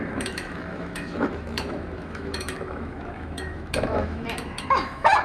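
Metal-wheeled Beyblade spinning tops clicking and clinking as they knock into each other and the sides of a plastic stadium, a string of sharp irregular clicks. Voices come in over the last couple of seconds.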